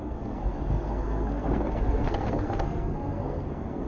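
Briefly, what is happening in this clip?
Steady wind rush and tyre noise from riding an electric bicycle with a 48V 1000W rear hub motor.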